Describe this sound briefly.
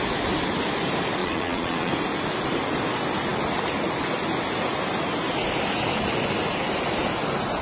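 Torrent of muddy flash-flood water rushing steadily, a dense roar with no break.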